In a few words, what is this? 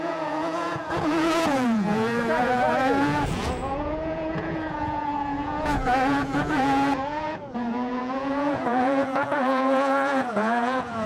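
race truck engine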